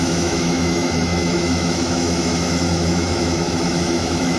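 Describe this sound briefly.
Airbus A400M's four turboprop engines running as it taxis, eight-bladed propellers giving a loud, steady drone with a layered hum.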